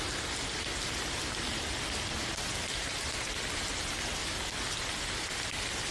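Rain falling: a steady hiss with scattered drops tapping, and one sharper drop about five and a half seconds in.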